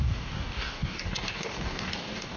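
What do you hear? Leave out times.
Ride noise of a bike on a rough trail.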